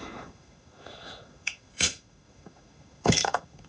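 LEGO plastic pieces clicking and knocking as the vending machine is worked. There is one sharp click about two seconds in and a brief cluster of knocks near the end, as a white round 1x1 brick is pushed out and drops.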